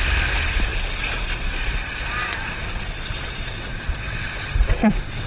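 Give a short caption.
Motorboat under way at sea: a steady engine hum over water rushing past the hull, with wind buffeting the microphone.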